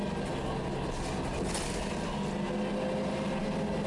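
Detroit Diesel 6V92TA two-stroke V6 diesel of a 1990 MCI Classic city bus running steadily with the bus under way, heard from inside the passenger cabin.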